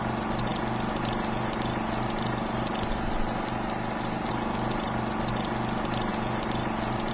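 Film projector running: a steady rhythmic clatter over an electrical hum, with a louder bump about three seconds in.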